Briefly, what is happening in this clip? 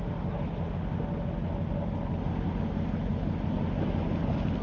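Ship machinery heard across the water: a steady low drone with several held low tones, unchanging throughout.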